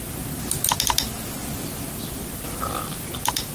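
Computer mouse and keyboard clicks: a quick pair of clicks at the start, a short run of about six clicks about half a second in, and another pair near the end.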